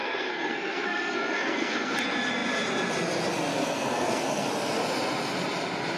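Airbus A320-family twinjet airliner passing low overhead on approach with gear down: a loud, steady jet roar with a thin engine whine, its pitch falling as the aircraft goes over and away.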